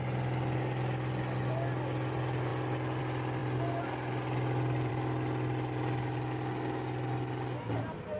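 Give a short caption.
Farm tractor engine pulling a weight-transfer sled under heavy load at a held-down crawl of about 3 mph, its note loud and steady for almost the whole pull.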